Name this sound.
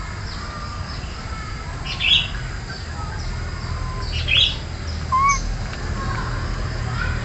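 bird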